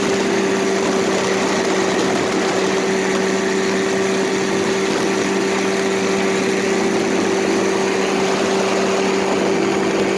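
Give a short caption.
Paramotor engine and propeller running at a steady pitch in flight, a constant drone over a rush of noise.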